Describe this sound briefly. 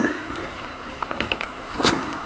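A hiker's footsteps on a dirt-and-rock forest trail.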